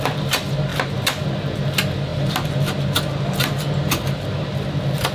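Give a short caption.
Metal tongs and a knife clicking and scraping against a steel wire rack as whole fried chickens are handled and cut, in quick irregular clicks over a steady low machine hum.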